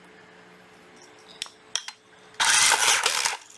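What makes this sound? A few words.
rebar tier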